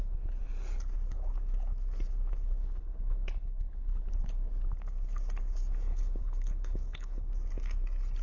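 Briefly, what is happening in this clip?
Close-miked biting and chewing of an avocado-topped pastry tart: many small crackles and clicks from the crust.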